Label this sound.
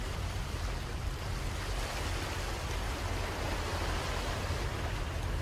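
noise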